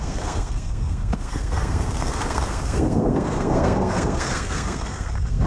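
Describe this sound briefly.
Wind rushing and buffeting over an action camera's microphone as a skier descends a groomed slope.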